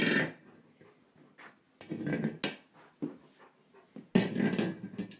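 German Shepherd worrying a hard plastic buoy: a short, harsh, buzzy vocal sound from the dog at the start, then scattered knocks and scuffs as it paws and bites at the ball.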